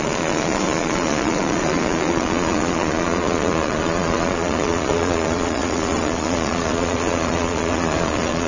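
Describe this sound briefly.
Paddy thresher running steadily while threshing paddy, its drum, fan and drive giving a loud, even mechanical drone with a few steady tones.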